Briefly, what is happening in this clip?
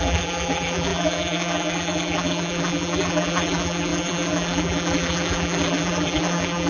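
Compact electric circular saw cutting across a wooden board.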